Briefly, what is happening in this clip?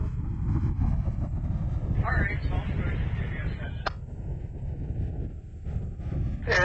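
Strong wind buffeting the microphone, a steady low rumble.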